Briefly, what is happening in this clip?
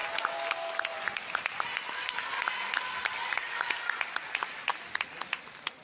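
Audience applauding.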